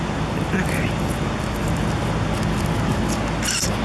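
Steady outdoor background noise with a faint low hum, and one short hissing rustle near the end.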